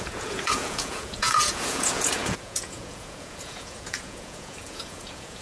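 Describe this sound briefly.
Irregular clinks, taps and scrapes of utensils and metal dishes, with soft chewing.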